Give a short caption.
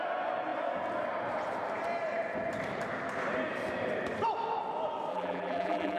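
Voices shouting over a boxing exchange in an echoing hall.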